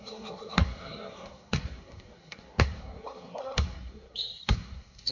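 A basketball being dribbled on a wooden gym floor, a steady bounce about once a second, seven bounces in all, echoing in a large hall. Voices in the background and a few short high squeaks near the end.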